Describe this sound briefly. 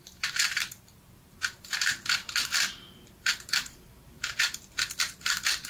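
A 2x2 speed cube being turned fast in the hands.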